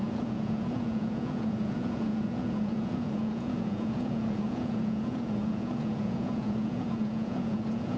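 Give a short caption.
Boeing 747-400 flight-deck noise on approach in rain: a steady rushing noise with a low hum that wavers up and down in pitch over and over.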